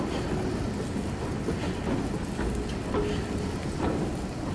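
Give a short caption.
Train hauled by a BR Fairburn 2-6-4 tank steam locomotive running along the line, heard from an open window close behind the engine: a steady rumble of wheels on track broken by irregular sharp clicks.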